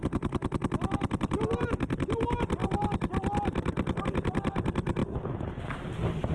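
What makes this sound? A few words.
paintball marker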